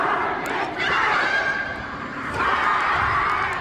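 A yosakoi dance team shouting a chant together, three long group shouts about a second apart.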